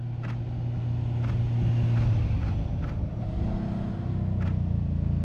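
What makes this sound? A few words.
passing traffic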